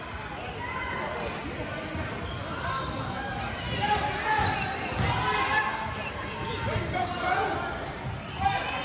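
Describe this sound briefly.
Basketball game in a large gym: a ball being dribbled on the hardwood court, with players and spectators calling out throughout.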